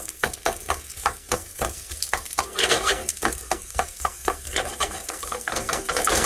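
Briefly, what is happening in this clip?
Sliced onions sizzling in sunflower oil in a stainless steel frying pan over a gas flame. A spatula scrapes and clicks against the pan as they are stirred.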